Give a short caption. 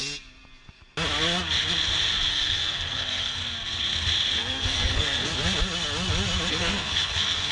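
Yamaha YZ 125 two-stroke motocross engine revving up and down as the bike is ridden over a rough track, heard from the rider's helmet with wind noise.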